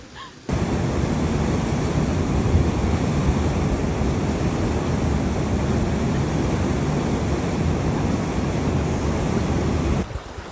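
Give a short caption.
Loud, steady rush of a fast stream over rocks.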